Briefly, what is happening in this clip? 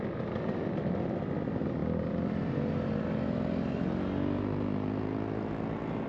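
A stream of motor scooters riding past one after another, their small engines revving and pulling away. The engine pitches rise and fall as each scooter passes, over a steady, continuous engine noise.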